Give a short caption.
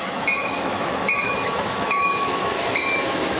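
Short freight train of two diesel locomotives and a covered hopper passing close at speed: a loud steady roar of engines and wheels on the rails.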